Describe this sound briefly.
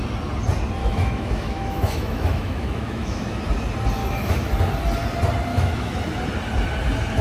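JR E531 series electric multiple unit running past along the platform, with a steady low rumble, wheel clatter and squeal, and a faint whine that slowly rises in pitch as it gathers speed.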